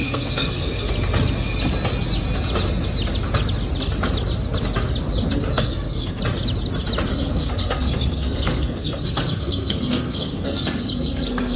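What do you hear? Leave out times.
Many day-old chicks peeping constantly, a dense run of short high falling chirps, over the clicking of a conveyor weighing-and-sorting machine.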